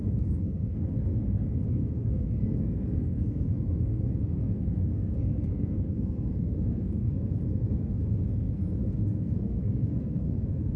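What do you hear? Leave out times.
Steady low rumble of jet engines and rushing air inside the cabin of an Airbus A321neo, during the takeoff or early climb.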